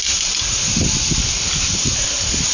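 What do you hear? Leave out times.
Rump steaks sizzling on a hot charcoal grill grate as they are laid down with metal tongs, a steady hiss with a few light clicks of the tongs on the grate. Irregular low rumbling runs underneath.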